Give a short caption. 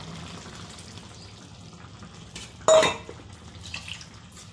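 Kadhi simmering in a kadhai on a gas burner, a steady low bubbling and sizzling.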